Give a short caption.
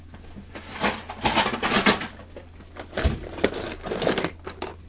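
Toy cars rattling and clattering inside a clear plastic storage bin as it is tipped and rummaged through, in irregular bursts of clicks.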